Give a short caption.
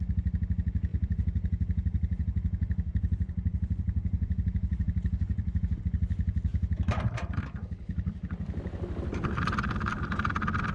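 A few knocks and clatters.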